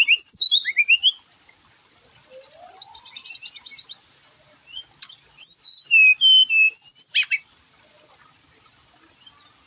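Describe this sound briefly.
Brown-chested jungle flycatcher singing.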